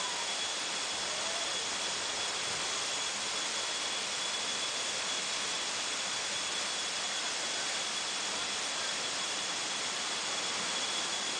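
Steady rushing hiss of a small waterfall pouring into a rock pool, unchanging throughout.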